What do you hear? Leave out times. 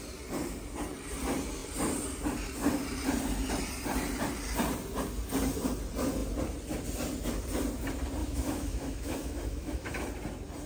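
Steam locomotive passing close at low speed, its exhaust chuffing in a steady rhythm over hissing steam and the running of its wheels.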